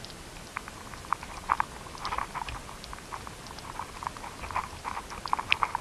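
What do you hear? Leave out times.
Scattered clicks, knocks and crackles heard underwater through the camera housing.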